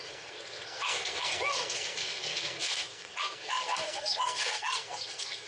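A dog barking repeatedly in short, sharp barks, coming thick and fast from about a second in.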